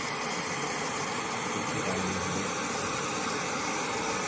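Steady running noise: a gas camping stove burning on a screw-in canister with a steep blue flame, over the continuous hum of a diesel space heater.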